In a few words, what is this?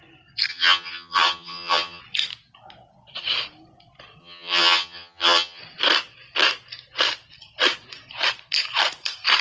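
ice chewing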